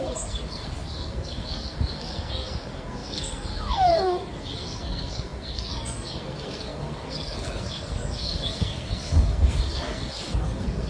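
Small birds chirping busily and continuously, with one high squeal that falls in pitch about three and a half seconds in. A low rumble, like wind on the microphone, swells near the end.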